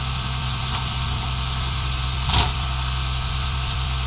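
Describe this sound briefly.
Engine of an International rear-loader garbage truck idling steadily.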